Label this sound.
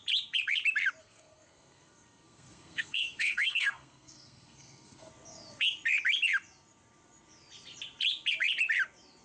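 bulbul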